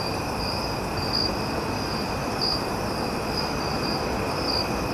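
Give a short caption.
A chorus of night-singing insects.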